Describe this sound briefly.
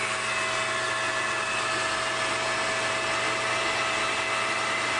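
Electric countertop blender running steadily, liquidizing chopped vegetables and water into a marinade.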